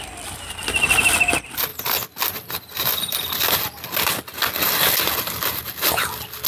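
Plastic courier mailer being opened: the plastic rustling and crinkling, with many short, sharp crackles.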